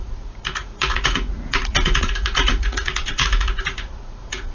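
Typing on a computer keyboard: irregular runs of key clicks, over a faint steady hum.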